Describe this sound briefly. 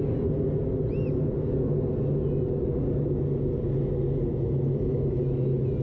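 A steady, loud low rumble with no break, with a few faint short chirps above it.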